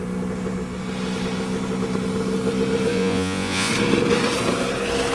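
Snowmobile engine running with a steady drone, slowly getting a little louder.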